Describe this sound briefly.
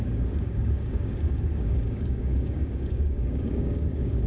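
Tata Nexon SUV driving, heard from inside the cabin: a steady low rumble of engine and tyres on the road.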